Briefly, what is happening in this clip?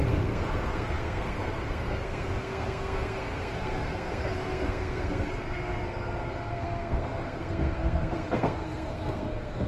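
Seibu 2000 series electric commuter train running on the line.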